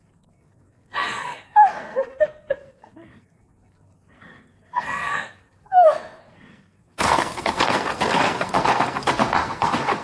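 A person crying out in short sobbing, wailing bursts, their pitch falling. About seven seconds in this gives way suddenly to a horse's hooves clattering fast across gravel.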